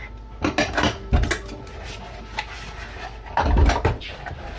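Bowls and dishes clattering against one another and the stainless steel sink as they are scrubbed and rinsed by hand, in two bursts of knocks: about a second in and again at about four seconds.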